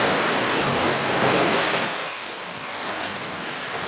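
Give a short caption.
Small sea waves washing onto sand and rock.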